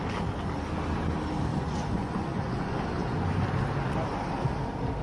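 A heavy vehicle's engine running steadily, with a low, even hum, while a crane lifts a transformer.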